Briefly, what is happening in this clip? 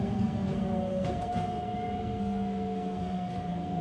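Keikyu 600 series train's Mitsubishi GTO-VVVF traction inverter whining through the car floor while the train brakes into a station. Its several tones sink slowly in pitch over the rumble of wheels on rail, with a few brief high squeaks.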